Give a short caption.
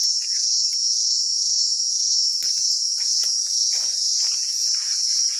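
A loud, steady chorus of insects, one high-pitched, rapidly pulsing buzz.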